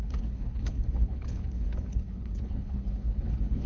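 A car driving slowly over a rough dirt road, heard from inside the cabin: a steady low engine and road rumble with scattered small clicks and rattles from the bumpy surface.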